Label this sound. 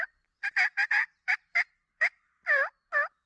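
turkey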